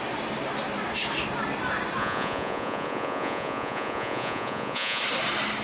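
Compressed air hissing from a train at a station: a hiss at the start, a short one about a second in, and a louder, longer burst near the end.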